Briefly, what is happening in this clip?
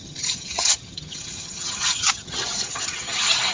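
Rustling and crinkling of a sleeping bag and a foil-covered tent floor mat as they are handled and spread out, with a few sharp clicks scattered through.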